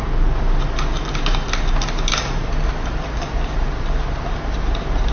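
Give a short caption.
Light, irregular clicks and taps from handling a plastic-cased HDMI-to-RF modulator while a cable is fitted into its RF output connector, over a steady low hum.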